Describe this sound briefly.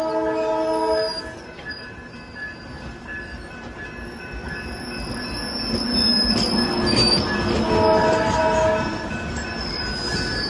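Coaster commuter train passing close by at a grade crossing.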